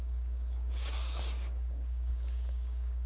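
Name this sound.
eating noodles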